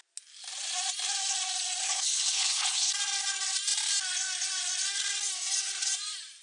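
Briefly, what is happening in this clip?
Metalworking on hand-made hinge parts.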